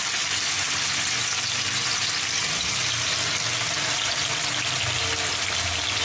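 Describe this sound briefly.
Marinated chicken pieces sizzling in hot oil in a non-stick frying pan: a dense, steady hiss and crackle of shallow-frying that begins as the first piece goes in and keeps on as more pieces are added.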